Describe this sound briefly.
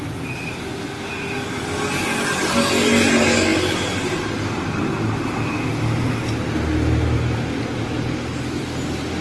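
City street traffic close by.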